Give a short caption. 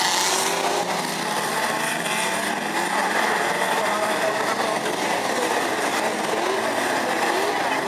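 A pack of banger racing cars running and revving together on a dirt track, several engines rising and falling in pitch at once, with a few brief steep rising whines.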